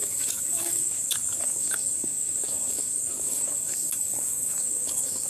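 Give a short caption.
Steady high-pitched drone of insects in the surrounding vegetation.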